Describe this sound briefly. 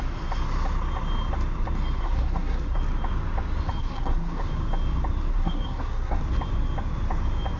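Articulated truck reversing.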